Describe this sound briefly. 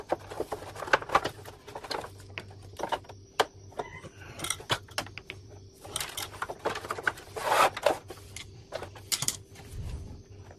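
Irregular clicks, knocks and rattles of plastic and metal parts of a split air-conditioner indoor unit being handled and shifted during disassembly.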